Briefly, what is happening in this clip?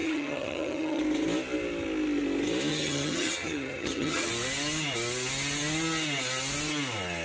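Motorcycle engine revving up and down over and over.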